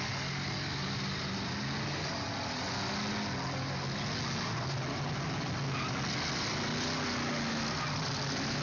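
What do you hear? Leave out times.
Engines of several full-size demolition derby cars revving hard at once, loud and continuous, their pitches rising and falling as the cars spin their wheels and push against each other.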